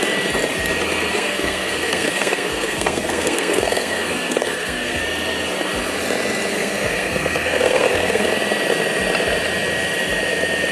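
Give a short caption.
Electric mixer switched on and running steadily, beating cake batter as flour is added. It has a constant high whine.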